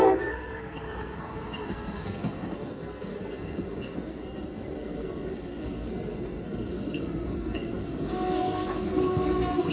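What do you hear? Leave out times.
Amtrak passenger train arriving and slowing at a station.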